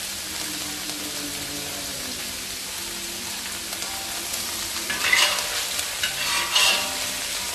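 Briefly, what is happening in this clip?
Minced beef and pork frying in a wok with a steady sizzle, stirred with a metal slotted spatula that scrapes and clanks against the wok now and then.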